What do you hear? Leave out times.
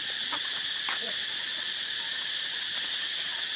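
Steady high-pitched drone of an insect chorus.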